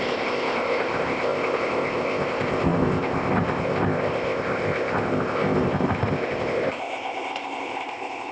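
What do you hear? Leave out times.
E-flite F-15's 64 mm electric ducted fan running at high power on the takeoff roll.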